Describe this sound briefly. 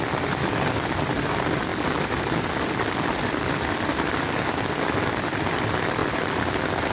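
Heavy rain pouring steadily, mixed with the rush of muddy floodwater tumbling over rocks.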